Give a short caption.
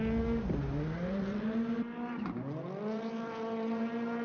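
A car engine revving hard while drifting.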